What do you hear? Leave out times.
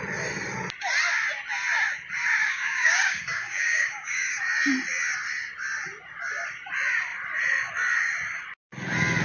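Outdoor ambience with birds calling repeatedly over steady background noise.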